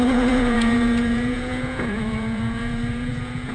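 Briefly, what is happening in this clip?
Rally car engine at high revs.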